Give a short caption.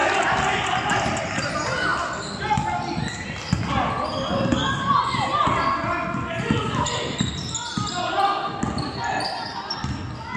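Basketball bouncing on a hardwood gym floor during play, amid players' and spectators' voices echoing in a large sports hall.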